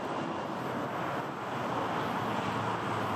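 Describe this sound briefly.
Steady, even roar of aircraft ground noise as an Airbus A350-900 is towed past by a tug, with no distinct tones or sudden sounds.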